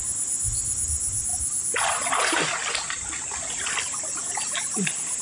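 Pond water sloshing and splashing as a man wades chest-deep through it, with a cluster of splashes about one and a half seconds in and smaller ones after.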